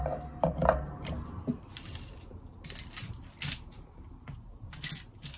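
Small metal guitar hardware (screws, springs and washers) clicking and clinking against each other and a clear plastic tub as fingers pick through them, in a scatter of sharp separate clicks. A handling knock with brief ringing comes right at the start.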